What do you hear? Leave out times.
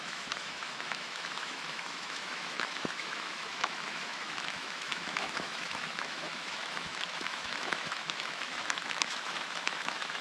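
Steady rain hiss.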